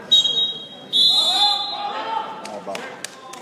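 Two shrill blasts of a referee's whistle stopping the wrestling action: a short one, then a longer one lasting about a second. A few sharp thuds follow near the end.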